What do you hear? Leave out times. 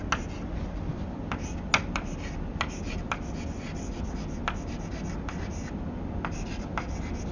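Chalk writing on a blackboard: faint scratching strokes with irregular sharp taps as each letter is written.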